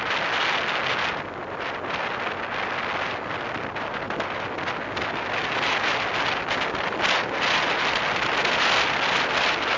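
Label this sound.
wind noise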